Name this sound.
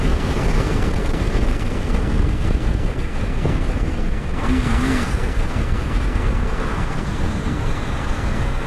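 motorcycle engine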